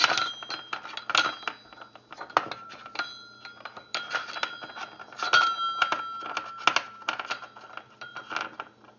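Stainless steel tumblers clinking and knocking against each other and the glass stovetop as a finger rubs ghee around inside them, a few knocks leaving the cups ringing briefly with a clear tone.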